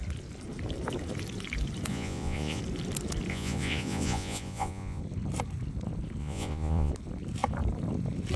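Beef steaks and melting butter sizzling and popping in a shallow pan over a wood fire, with many small crackles over a steady low rumble. About halfway through, the high hiss drops away, leaving separate sharp clicks.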